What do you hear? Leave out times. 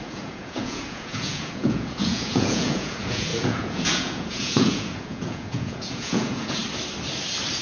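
Bare feet padding and sliding on tatami mats, with practice uniforms swishing and bodies landing on the mats in irregular thuds during a martial arts throwing demonstration.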